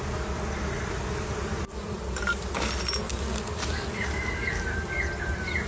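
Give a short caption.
A swarm of honey bees buzzing steadily around an exposed wild honeycomb that is being cut away. A few sharp clicks sound over the hum.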